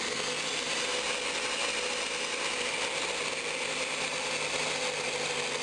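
Ninja Kitchen System 1200 blender switching on at its Blend setting and running steadily, its blades chopping frozen fruit and vegetables with a little water. The motor comes on suddenly at full speed and holds a steady pitch.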